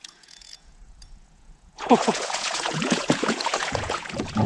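A hooked walleye splashing and thrashing at the water's surface beside a kayak while being reeled in. The splashing starts suddenly about one and a half seconds in, after a few faint clicks.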